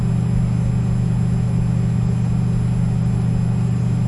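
Steady low electrical hum, unchanging, on the microphone audio line.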